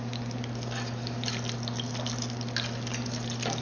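Pork chops frying in oil in a stainless steel skillet: faint, scattered crackles and spatters over a steady low hum.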